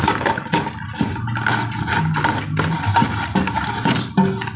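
Wooden spatula stirring steamed glutinous rice mixed with thin coconut milk in an aluminium pot, with faint, irregular knocks of the spatula against the pot.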